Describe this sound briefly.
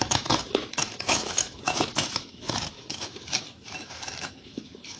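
Metal spoon digging and scraping through crushed, powdery ice in a glass bowl, clinking against the glass.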